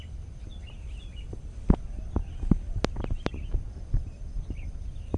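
Footsteps through grass: irregular soft knocks, several in quick succession from about two to three and a half seconds in, over a low steady rumble, with faint bird chirps in the background.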